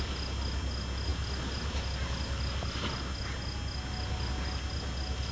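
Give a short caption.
A cricket trilling steadily in quick, even pulses, high-pitched, over a constant low rumble and hiss.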